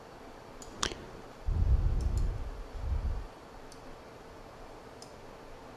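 Several soft computer mouse clicks, one louder than the rest about half a second in. A low rumble runs from about two to nearly three and a half seconds in.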